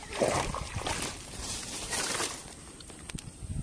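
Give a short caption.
Handling noises as a caught snakehead is unhooked from a frog lure.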